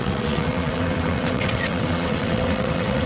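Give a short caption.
Polaris Ranger XP side-by-side's engine running steadily, with a constant whine over a low rumble.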